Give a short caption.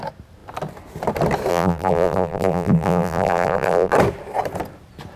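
Vinyl siding being unsnapped with a siding removal tool: many irregular sharp clicks and snaps of the plastic panels, with scraping and rubbing between them.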